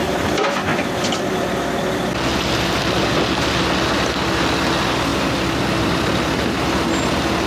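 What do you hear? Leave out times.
Cat 312DL excavator's diesel engine and hydraulics working steadily while it swings and dumps buckets of dirt, with the dump truck's engine running alongside.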